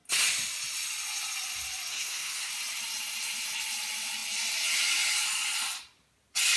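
Gas hissing out from under the cap of a bottle of home-fermented kombucha as it is eased open, the built-up fermentation pressure escaping. It starts with a sudden loud burst, then runs as a steady hiss, stops for about half a second near the end and starts again.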